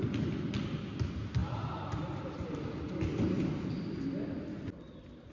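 Netballs slapping into hands and thudding on the court floor during passing drills, a string of sharp knocks echoing in a large sports hall, with players' voices murmuring underneath. The knocks die down about four and a half seconds in.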